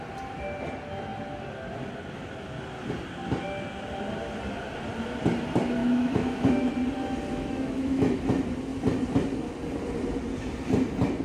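Toyo Rapid Railway 2000 series electric train pulling out of the station. Its wheels cross rail joints in regular pairs of clicks, and a steady low motor tone comes in about halfway through as it gathers speed.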